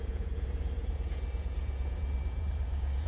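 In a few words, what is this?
train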